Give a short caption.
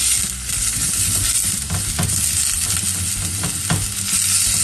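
Chopped onion and red pepper sizzling in hot olive oil in a stainless steel saucepan, stirred with a spatula.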